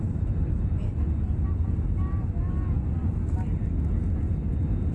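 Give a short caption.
Airliner cabin noise in flight: the steady low rumble of the engines and the airflow over the fuselage, heard from a seat by the wing.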